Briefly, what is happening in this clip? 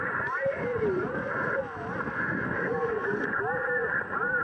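A distant station's voice received over the radio and heard from the Kenwood HF transceiver's speaker: continuous speech, thin and narrow-sounding with the highs cut off, over a steady band hiss.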